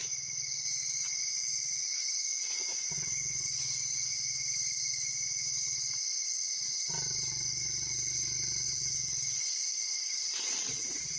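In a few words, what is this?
leopard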